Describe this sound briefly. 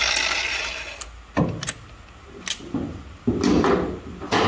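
DeWalt angle grinder with an abrasive disc cleaning up a steel bolt.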